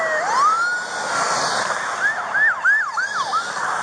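Police car siren: its wail falls low, rises and holds, then about halfway through switches to a fast yelp of about five quick rising-and-falling sweeps, over a steady rush of noise.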